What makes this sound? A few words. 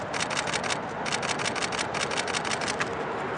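camera shutter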